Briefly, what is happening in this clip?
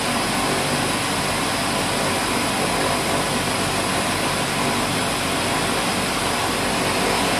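Twin Otter's two PT6A turboprop engines running steadily, heard from inside the cabin: a dense drone with a high, steady turbine whine.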